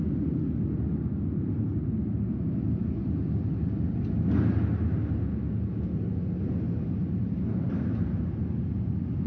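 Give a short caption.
A group of motorcycle engines idling and pulling away one after another, a steady low rumble that slowly builds.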